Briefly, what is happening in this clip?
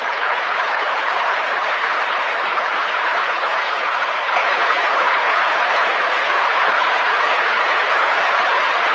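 Mountain stream flowing over rocks.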